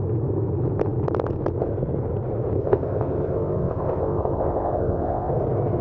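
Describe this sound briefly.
Steady wind and road rumble picked up by a bike-mounted camera's microphone while cycling, with a few light clicks.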